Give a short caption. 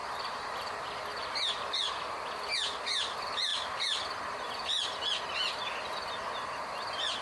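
Rose-ringed parakeets squawking.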